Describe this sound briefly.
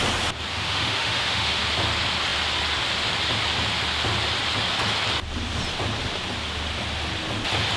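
Rainstorm ambience: a steady, dense hiss of rain over a low rumble.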